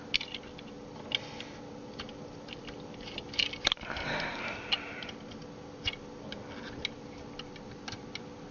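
Plastic parts of a Transformers deluxe action figure clicking and snapping as it is transformed by hand: scattered, irregular ticks of joints and panels moving and locking into place.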